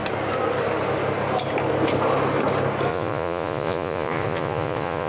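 Steady vehicle traffic noise with scattered sharp clicks and knocks from a wheeled suitcase being rolled and handled on concrete pavement.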